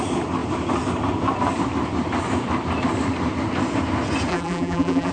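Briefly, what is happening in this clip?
A train running steadily.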